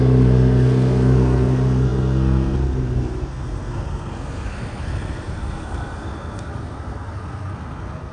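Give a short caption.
Road traffic at a street crossing.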